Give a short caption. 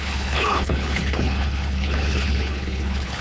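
Steady low mechanical hum with a few light clicks and knocks scattered through it.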